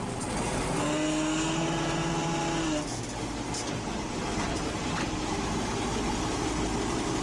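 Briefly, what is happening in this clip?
Loader tractor engine running, heard from the operator's seat.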